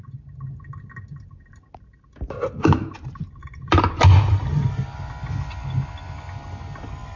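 A few sharp clicks and knocks as a Bodum electric milk frother is handled and switched on, then its motor whirring steadily with an even hum.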